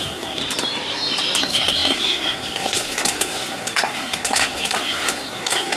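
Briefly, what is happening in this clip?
Irregular sharp crackles and clicks throughout.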